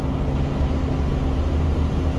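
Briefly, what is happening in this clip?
Scania single-deck bus's diesel engine labouring hard under way, heard from inside the saloon as a loud low drone over road noise.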